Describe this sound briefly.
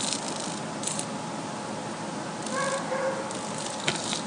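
Small hobby micro servo faintly buzzing and chattering as its output arm is forced by hand.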